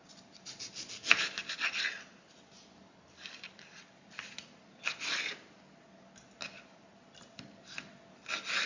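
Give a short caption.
Knife sawing through an orange's rind and flesh on a wooden cutting board, in short rasping bursts of quick back-and-forth strokes. Later there are a few scattered light taps and clicks.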